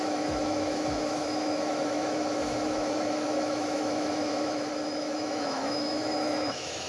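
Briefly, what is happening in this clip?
Philips SpeedPro Max cordless stick vacuum running on its highest (turbo) setting, sucking up spilled tea from the floor.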